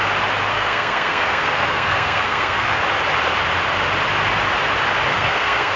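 Steady background hiss of recording noise, with a faint low hum in the first half.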